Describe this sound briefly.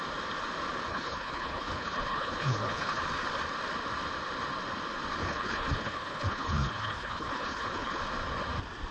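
Steady rush of whitewater in a river rapid, with scattered low thumps and bumps.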